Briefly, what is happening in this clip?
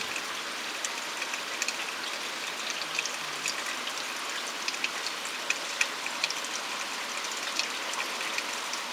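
Steady rain falling, a constant hiss with many separate drops ticking throughout.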